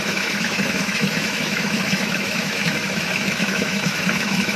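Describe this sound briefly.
Steady rushing noise of circulating water with a low mechanical hum, typical of a koi pond's pump and filter running.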